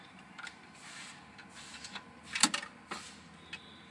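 Scattered metallic clicks and knocks from handling engine parts, with one loud metal clank a little past two seconds in and a smaller one about half a second later, over a steady low hum.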